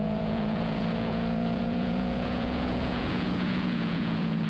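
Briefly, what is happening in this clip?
Motorcycle engine running under way at a steady pitch, with wind and road noise.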